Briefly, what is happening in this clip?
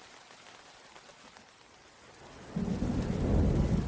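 A faint hiss of light rain.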